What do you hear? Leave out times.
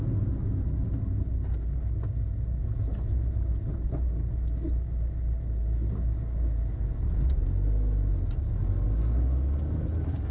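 Citroën Saxo VTS on the move, heard from inside the cabin: a steady low rumble of engine and tyre noise.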